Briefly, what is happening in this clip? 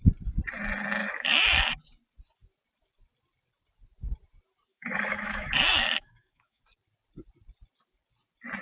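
Pan-tilt security camera's motor heard through the camera's own microphone.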